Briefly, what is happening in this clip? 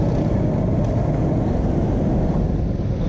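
Go-kart running hard on an indoor track, heard from on board: a steady loud rumble with a fainter whine that rises and falls in pitch as the kart speeds up and slows for corners.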